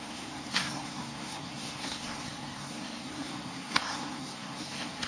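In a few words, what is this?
paper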